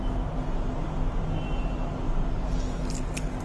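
Steady low background hum, with a few short crinkling rustles about two and a half seconds in from the foil-wrapped henna cone being handled as it is lifted away from the paper.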